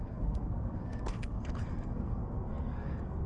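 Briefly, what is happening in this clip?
Climbing noise against a tree: hands and body scraping on bark and branches, with scattered sharp clicks and cracks of twigs and bark.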